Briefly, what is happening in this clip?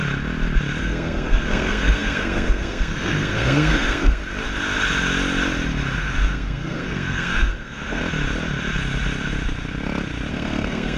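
Motocross bike engine revving hard and easing off again and again as it is ridden around a dirt track, with scraping and clattering knocks throughout and rumbling buffeting on a helmet-mounted camera.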